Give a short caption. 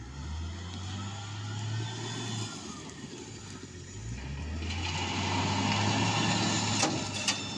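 Wheel loader's diesel engine revving up and settling again several times as it works a heap of gravel.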